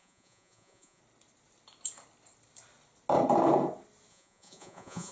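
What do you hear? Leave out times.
Spice jars and shakers being handled at the stovetop: a few short clicks and knocks as containers are picked up, set down and opened.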